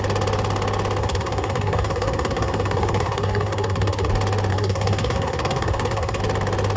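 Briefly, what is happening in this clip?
Film projector running, a continuous mechanical whirr with a strong, steady low hum.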